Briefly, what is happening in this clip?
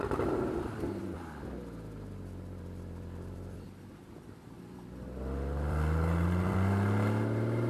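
Porsche 981 Boxster flat-six engine pulling through the gears on a mountain road. The revs climb, hold steady, fall away as the car slows and quietens for a bend.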